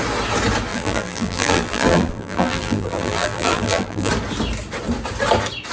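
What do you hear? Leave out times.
Cardboard shipping box being opened by hand: tape slit and pulled, flaps scraping and rustling, with irregular sharp knocks.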